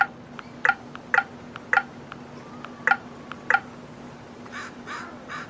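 A crow cawing: six short, sharp caws at uneven intervals, followed near the end by three fainter, hoarser calls.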